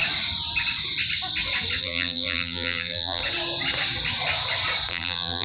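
Steady, high-pitched insect chorus trilling without pause, cut off suddenly near the end.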